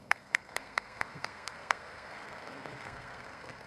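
Audience applauding. A run of loud single claps, about four or five a second, stands out in the first two seconds, over a steady wash of crowd applause that swells and holds.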